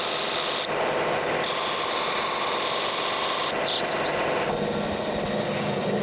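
Metal lathe turning a bronze part, the tool taking a light cut with a hissing cutting noise over the machine's running hum. The cutting noise drops out briefly about a second in and stops at about four and a half seconds, after which a steady low hum remains.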